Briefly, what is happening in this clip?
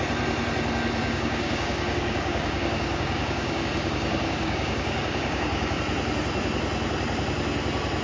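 Boeing 737 jet airliner taxiing, its two jet engines running steadily at low taxi power.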